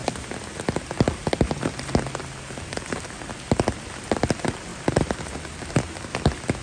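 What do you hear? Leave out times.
Steady rain falling, with frequent sharp taps of individual drops landing.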